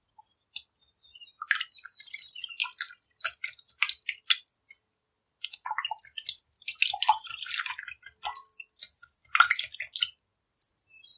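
Silicone whisk beating a thin milk-and-yeast liquid in a glass bowl: quick, wet splashing and slapping. It pauses briefly about halfway through, then goes on until shortly before the end.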